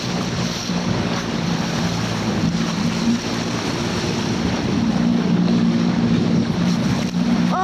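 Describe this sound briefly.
A boat's motor running at a steady speed, its low hum shifting slightly in pitch now and then, under a constant rush of water and wind.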